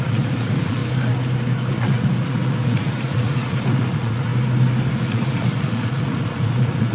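Boat engine running steadily at low revs: an even, unbroken low hum.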